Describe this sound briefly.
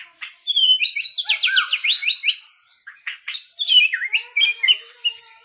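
White-rumped shama (murai batu) singing in bouts of rapid, varied whistles and chattering notes that sweep up and down, with short pauses between phrases.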